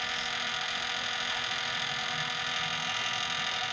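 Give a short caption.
Mini metal lathe running with a steady, many-toned whine, with a couple of sharp clicks along the way.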